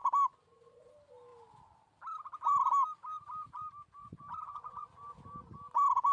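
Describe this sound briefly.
Zebra dove (perkutut) singing: runs of rapid rolling, staccato coos.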